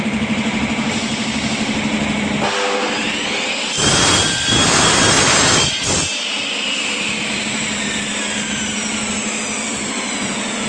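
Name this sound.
mitre saw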